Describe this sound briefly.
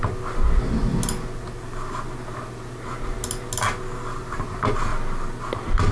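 Computer mouse clicking.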